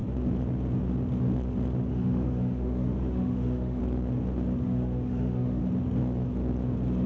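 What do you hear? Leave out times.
Douglas DC-4's Pratt & Whitney R-2000 Twin Wasp radial piston engines running at climb power just after takeoff, heard from inside the cabin as a steady, deep drone.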